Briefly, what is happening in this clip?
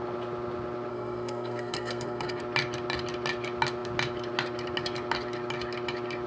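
Metal spoon clinking against the inside of a ceramic coffee mug while stirring.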